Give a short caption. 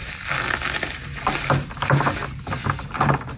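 Hands crushing and crumbling dried balls of reformed floral foam into gritty crumbs.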